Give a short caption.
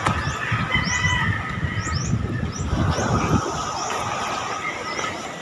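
Small birds chirping over and over in short rising chirps above steady outdoor background noise.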